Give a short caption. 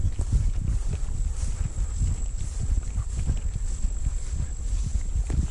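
A hiker's footsteps and the swish of tall, overgrown brush against body and pack, with heavy rumbling handling noise on the handheld camera's microphone. A steady thin high tone sits behind it.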